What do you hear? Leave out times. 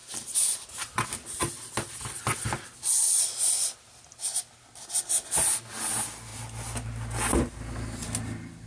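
Cardboard packaging of a mini PC being handled: scraping and rubbing as the printed outer sleeve is slid off the plain inner box.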